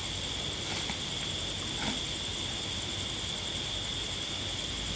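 Insects chirring steadily at one high pitch, with a few faint soft knocks about one and two seconds in as lumps of cup rubber are shifted.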